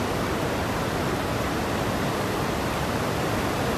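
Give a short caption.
Sagana River rapids rushing over rocks, a steady wash of white water.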